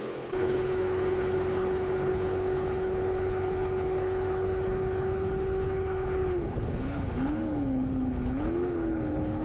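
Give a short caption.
Racing jet boat's engine at high revs, heard from on board, its pitch swinging rapidly up and down as the throttle is worked.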